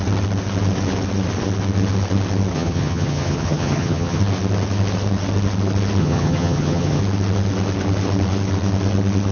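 Ultrasonic tank running, its transducers cavitating the liquid: a steady low hum with an even hiss over it.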